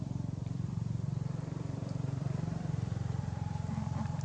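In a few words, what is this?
engine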